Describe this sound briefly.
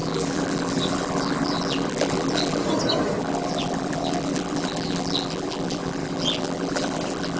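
Small garden birds giving short, high chirps and calls scattered throughout, over a steady low background rumble, with a few brief sharp sounds.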